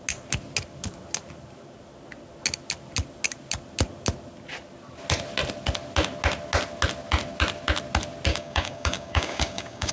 Claws animal (foley)
It's a foley that you can layer with animals or creatures footsteps. Here could be a cat or a dog
There's a tiny background noise that you can remove with Izotope's plugins
animal, animals, cat, cats, claw, claws, dog, domestic, meow, pet, pets